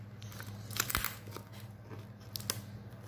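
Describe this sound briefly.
A parcel's brown packing tape and paper wrapping being ripped open by hand.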